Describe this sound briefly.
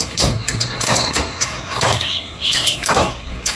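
Hand-lever french-fry cutter clacking again and again as raw potatoes are pushed through its blades into strips, with potatoes knocking as they are handled.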